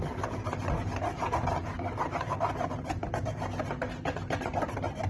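Wire balloon whisk beating pancake batter in a large bowl: quick, continuous scraping and splashing strokes against the bowl, keeping an even pace, until they stop at the very end.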